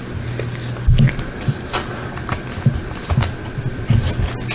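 Trading cards and foil card packs being handled on a tabletop: a soft thump about a second in, then light scattered taps and rustles, over a steady low hum.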